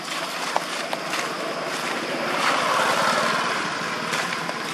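A vehicle passing on the road: a rushing noise that swells to its loudest a little past halfway and then fades.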